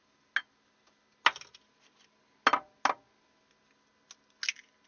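Eggs being cracked on a mixing bowl and dropped in: a handful of sharp taps and clicks, the loudest a close pair about three seconds in.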